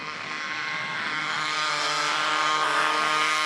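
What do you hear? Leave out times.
Single-engine crop-dusting airplane taking off.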